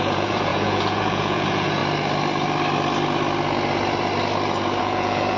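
Massey Ferguson 8055 tractor's diesel engine running steadily under load while pulling a 9x9 disc harrow through the soil.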